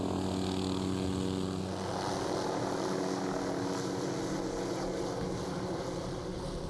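Helicopter in flight: a steady drone of rotor and engine at an even pitch.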